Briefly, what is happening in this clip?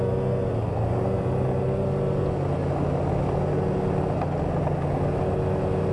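2018 Polaris XCR 800 Switchback snowmobile's two-stroke twin engine running under throttle on the trail.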